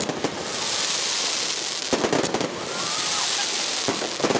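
Aerial fireworks bursting: clusters of sharp bangs at the start, about two seconds in and near the end, over a steady hiss.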